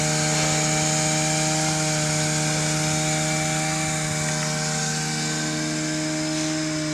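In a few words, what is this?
motor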